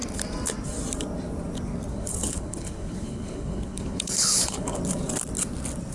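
Cardboard and plastic packaging of a smartphone retail box being opened by hand: scattered clicks and scrapes, with a louder rustling scrape about four seconds in.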